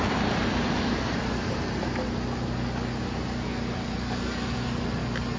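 Parrot Anafi quadcopter's propellers humming steadily as the drone descends to land.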